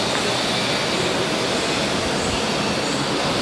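Steady city street background noise: a continuous even hum and hiss with no distinct events.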